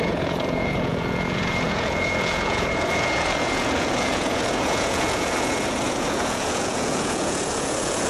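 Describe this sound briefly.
Mil Mi-35 attack helicopter flying past, its rotors chopping and its twin turboshaft engines running loud and steady.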